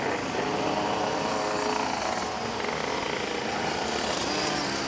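Pocket bike engines buzzing on the circuit, their pitch rising and falling as the riders rev and ease off.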